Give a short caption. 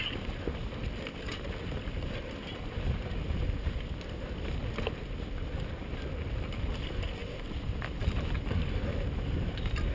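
Mountain bike ridden over a dirt-and-gravel singletrack: tyres rolling and the bike rattling over the rough ground.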